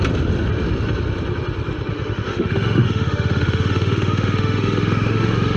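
Motorcycle engine running under way, a fast even train of exhaust pulses. About halfway through the engine note gets louder and settles into a steadier drone.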